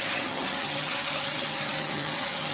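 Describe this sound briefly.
Prolux X8 Elite backpack vacuum starting up and running steadily, a constant high motor whine over the rush of airflow. Its power head is being worked over a sealed rubber-backed mat that it sticks to even with the suction relief valve wide open.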